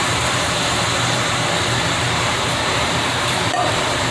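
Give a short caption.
Ground beef and sloppy joe sauce sizzling steadily in a skillet on a gas burner.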